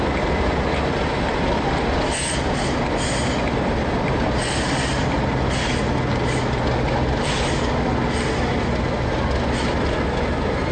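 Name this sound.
diesel locomotive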